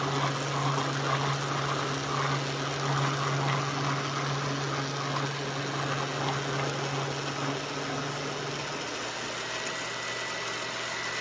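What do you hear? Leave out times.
Countertop blender motor running at speed, pureeing boiled sweet potato chunks in liquid, with a steady hum and the churning of the thick mixture.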